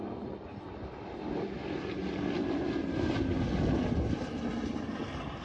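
Boeing B-17 Flying Fortress flying past with its four Wright R-1820 radial piston engines droning. The sound swells to its loudest about four seconds in, as the bomber comes closest, then begins to fade.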